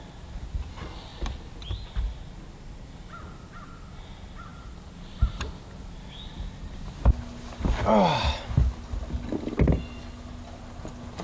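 Bass boat with a bow-mounted electric trolling motor: a sharp knock on the boat about seven seconds in, after which a steady low motor hum runs on, with a brief falling whine soon after and a second knock near the end. Faint bird calls come before it.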